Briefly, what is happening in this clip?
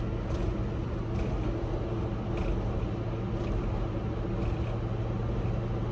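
1993 Subaru Sambar kei truck's 660 cc four-cylinder engine running steadily at cruising speed, heard from inside the cab over tyre and road noise.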